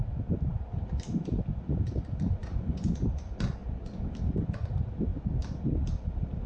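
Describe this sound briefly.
The buckle strap of a MonkeyFeet foot dumbbell holder clicking in a run of about fifteen sharp, irregular ticks as it is tightened over the bare foot. Low thumps and rustling come from handling the dumbbell and strap.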